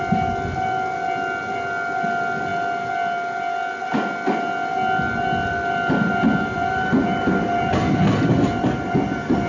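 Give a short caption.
Japanese railway level-crossing warning bell ringing steadily.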